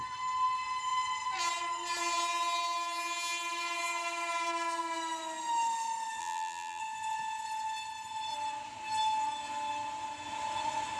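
Electric locomotive sounding its air horn in one long blast as it passes at speed. A second, lower horn tone joins about a second in. Both tones drop in pitch as the locomotive goes by, over the running noise of the train.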